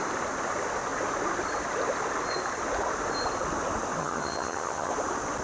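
Shallow rocky forest stream babbling steadily over stones, with a faint short high chirp repeating about once a second.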